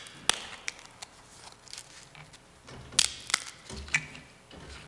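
Scattered sharp clicks and light taps as the host and altar vessels are handled at the altar: about seven separate clicks, two close together a little past three seconds in, over quiet room tone.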